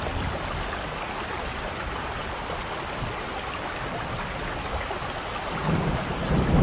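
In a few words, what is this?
thunder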